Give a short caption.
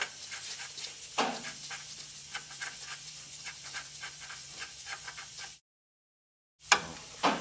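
Light metallic clicks and rubbing as a steel castle nut is spun by hand onto the stud of a lower ball joint in a steering knuckle.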